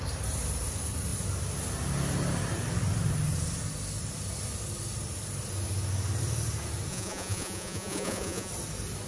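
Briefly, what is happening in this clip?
Cue lathe motor running with a steady low hum that swells louder a few times.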